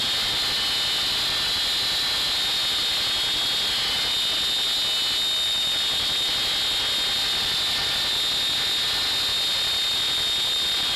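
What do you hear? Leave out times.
CH-47 Chinook twin-turbine helicopter in flight, heard from inside the cabin with the rear ramp open: a loud, steady high whine over a dense roar from the engines, rotors and drive train.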